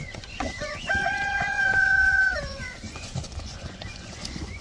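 A rooster crowing once, about a second in: a held call that drops in pitch at its end.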